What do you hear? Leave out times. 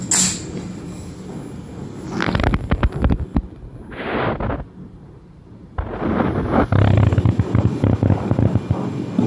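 Sharp metallic clicks and rattling from hands working on a flat knitting machine's steel needle bed.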